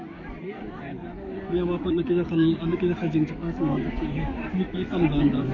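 Crowd chatter: many people talking at once, with one nearby voice standing out louder from about one and a half seconds in.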